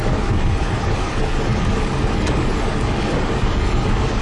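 Steady road and tyre noise inside the cabin of a Tesla electric car cruising at about 44 mph.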